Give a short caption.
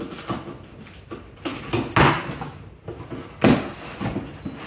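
Cardboard boxes and paper packing being handled: rustling and scraping cardboard with irregular knocks and thumps.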